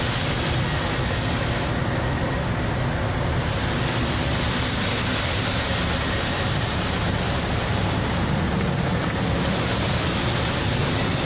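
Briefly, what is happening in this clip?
Steady rush of wind and rough sea over a low, even hum of the ship's machinery.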